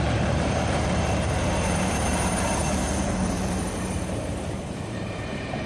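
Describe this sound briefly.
Trains passing over a level crossing. First a diesel multiple unit approaches and passes with a steady low engine drone.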